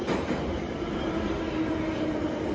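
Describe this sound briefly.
An 81-717/714 metro train running through a tunnel, heard from inside the car: a steady rumble of wheels on rails with a few clicks over rail joints.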